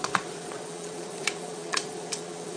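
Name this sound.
stamping platform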